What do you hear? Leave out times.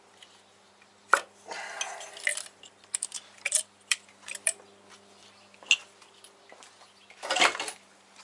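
Hand tools and engine parts clinking and clicking as ignition coil packs and their connectors are pulled off the valve cover of a VW 1.8T four-cylinder: irregular sharp metallic clicks with a few short rattles.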